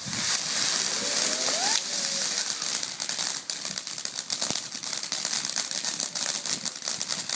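Ground firework fountain spraying crackling sparks: a steady, dense hiss of many tiny pops that starts suddenly with ignition and keeps going without a break.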